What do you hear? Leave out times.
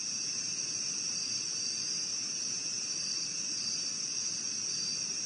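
Night chorus of crickets and other insects.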